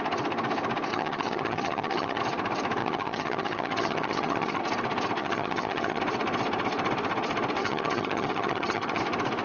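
Massey Ferguson 165 tractor's diesel engine running at idle close up, a steady, rapid, even knocking.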